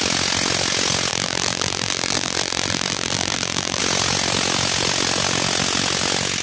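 Electric impact wrench hammering steadily on an engine bolt in a rapid rattle, stopping abruptly near the end.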